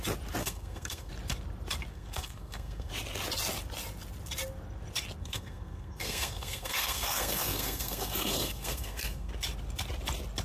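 Folding spade scraping and scooping powdery snow: a string of irregular crunches and scrapes, sparser for a few seconds about halfway through.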